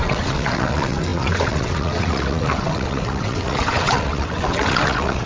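Wading through shallow floodwater: water sloshing and splashing around the legs, with a step about once a second, over a steady low rumble.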